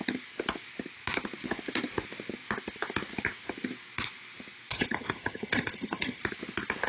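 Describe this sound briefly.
Typing on a computer keyboard: a run of quick, irregular key clicks with brief pauses, a few keys struck harder than the rest.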